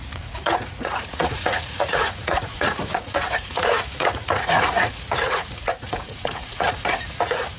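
Metal spatula scraping and knocking against a wok as egg and chilies are stir-fried, over frying oil sizzling. The strokes start about half a second in and come quickly, about three a second.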